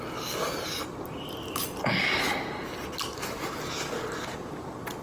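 Close-up chewing and mouth sounds of someone eating a wet burrito, with a few sharp clicks of a fork and knife against a foam takeout container and one louder, short sound about two seconds in.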